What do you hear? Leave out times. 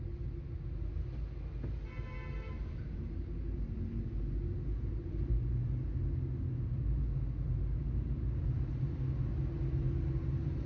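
Car driving through city traffic, heard from inside the cabin: a steady low rumble of engine and road noise.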